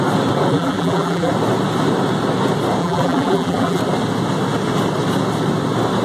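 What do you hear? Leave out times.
Open-sided safari truck driving along a dirt track: a steady rumble of engine and tyres.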